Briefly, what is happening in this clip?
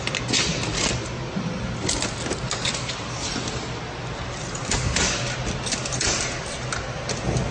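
Keys jangling and the small metal door of a post office box clicking and clacking as it is unlocked and opened.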